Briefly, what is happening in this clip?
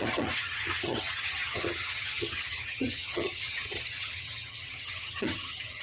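Cauliflower, potato and tomato pieces frying in oil in a non-stick pan: a steady sizzle.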